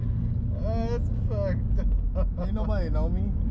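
Steady low rumble of a car's engine and tyres heard from inside the cabin while driving, with two men laughing and talking over it.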